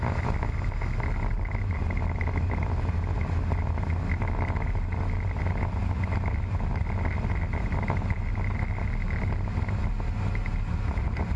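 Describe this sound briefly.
Fiat Panda 4x4 driving on a snow-covered road: engine running at a steady pace with a deep, even drone and tyre and road noise.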